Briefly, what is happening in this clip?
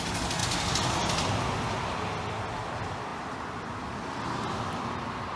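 Steady rushing engine noise of a distant aircraft overhead, slowly fading.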